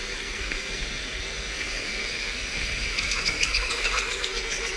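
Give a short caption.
Electric go-kart running flat out, heard from on board: the motor's whine rises and falls in pitch with speed, over a steady hiss of tyre and air noise.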